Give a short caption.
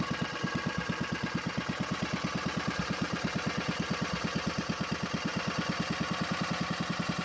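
Bernard W 239 small stationary engine running steadily on a bench, with a fast, even firing beat.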